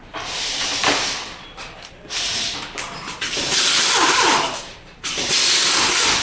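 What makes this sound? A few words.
impact wrench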